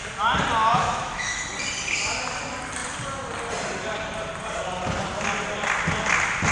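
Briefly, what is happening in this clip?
Table tennis ball clicking off bats and the table during a rally, over the steady murmur of voices in a large hall.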